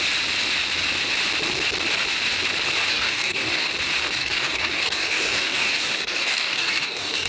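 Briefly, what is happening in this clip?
Steady, loud rush of wind buffeting an action camera's microphone on a bicycle speeding downhill.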